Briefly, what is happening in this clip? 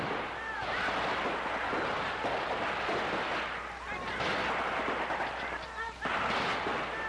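Battle sound on an old film soundtrack: dense, unbroken gunfire mixed with explosions, with no let-up.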